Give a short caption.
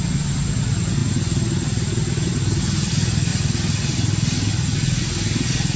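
A steady low engine rumble, like a motor idling, with a thin high steady whine above it.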